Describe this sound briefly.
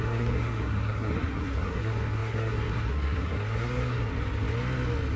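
Ski-Doo Expedition Xtreme snowmobile engine running under way on a trail, its pitch rising and falling with the throttle, heard up close from the sled.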